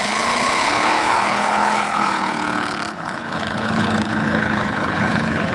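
Big off-road truck engine revving up over about two seconds and then easing off in the mud pit, with engines running steadily after.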